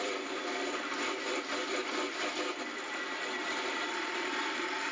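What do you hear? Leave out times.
4x4 mud race truck's engine running hard at high revs, heard from inside the roll-caged cab, its pitch rising and falling as the throttle works.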